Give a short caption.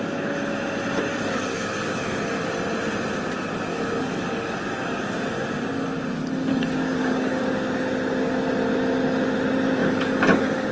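John Deere 330C LC excavator's diesel engine running steadily under working load, its pitch rising and dipping slightly as the machine digs and swings.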